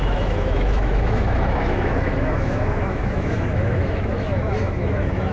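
Busy street-market ambience: many people talking at once over the low, steady rumble of a bus engine running close by.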